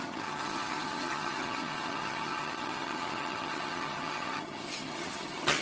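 Canon Pixma G4470's automatic document feeder motor running steadily with a whine of several tones as it draws a sheet through to scan it. It stops about three-quarters of the way through, followed by a single click near the end.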